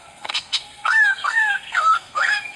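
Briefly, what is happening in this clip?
Superb lyrebird mimicking laser-gun sounds.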